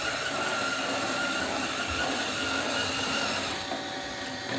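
360 S9 robot vacuum running while it mops a laminate floor: a steady motor and fan hum with a faint whine that fades about three and a half seconds in.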